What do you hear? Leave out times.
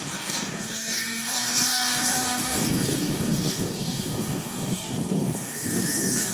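Nitro RC boat engines, small glow-fuel two-strokes, running at high revs with a whine whose pitch rises and falls as the boats pass.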